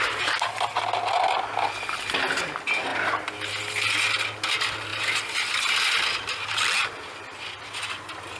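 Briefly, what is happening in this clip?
Drain-snake cable, its tip ground to a rounded point, scraping as it is worked back and forth through a radiator core tube to clear oily sludge from the clogged core.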